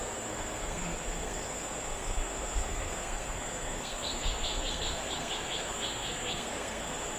Jalan Similajau National Park, Bintulu, Sarawak, Maleisië - songbird and sea in Similajau NP
small black and white birds with relatively big voices at the sseaqside inb Similajau National Park. We called them magpie finch, because that's what they look like to an European swampdweller. Similajau is a quiet amazing place ideal to relax.